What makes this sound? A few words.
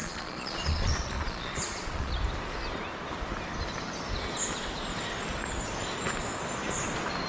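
birds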